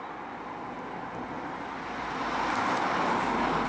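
Hyundai i20 Coupé (1.0 T-GDI, 120 hp) driving past: engine and tyre noise building as it approaches, loudest about three and a half seconds in as it goes by, then starting to fade.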